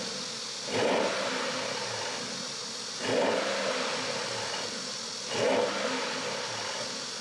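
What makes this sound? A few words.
car engine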